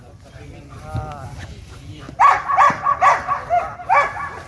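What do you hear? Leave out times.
Belgian Malinois barking during bite-sleeve protection training.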